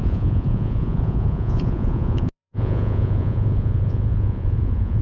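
Road and engine noise inside a Subaru Legacy's cabin while cruising on the highway, a steady low drone. It drops out to silence briefly about halfway through at an edit, and the low drone comes back steadier and stronger.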